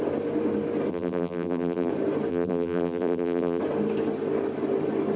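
Electric potter's wheel running steadily with a low motor hum and a faint held whine, while wet clay is coned up on the wheel head during centring.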